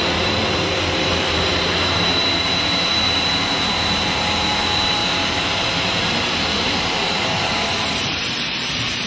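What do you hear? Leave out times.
Milling machine cutting metal with an indexable-insert milling cutter.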